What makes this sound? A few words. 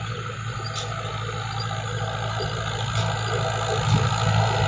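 road traffic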